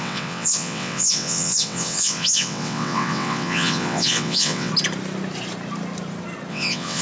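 Short, very high-pitched animal chirps in quick clusters, over a faint steady low hum.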